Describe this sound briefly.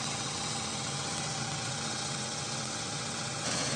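Fiat 480 tractor's three-cylinder diesel engine running steadily.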